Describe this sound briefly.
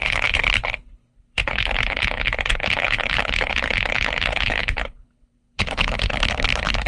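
Fast typing on a Zuoya GMK87 mechanical keyboard with MMD Holy Panda V3 tactile switches and XVX dye-sub Cherry-profile keycaps.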